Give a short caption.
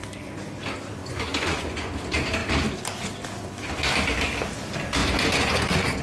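Bengal kittens scampering and play-fighting on a wooden floor.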